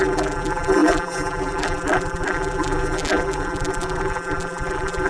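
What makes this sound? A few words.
hand drill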